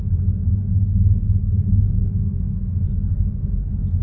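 Porsche 930's air-cooled flat-six engine idling steadily at about 1000 rpm while still warming up from a cold start, heard from inside the cabin as a low, even rumble.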